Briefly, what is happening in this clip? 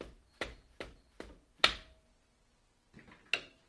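Hammer blows driving the greased swingarm pivot axle of a 1992 Ducati 900SS home: a couple of light taps.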